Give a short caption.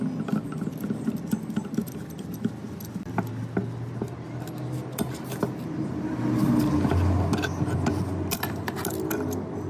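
Metal parts of an old rusty hand drill clinking and tapping as they are handled, in irregular clusters of sharp clicks.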